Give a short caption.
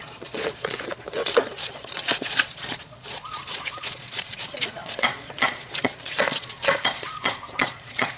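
Knives and a cleaver chopping on round wooden chopping blocks while fish and vegetables are cut.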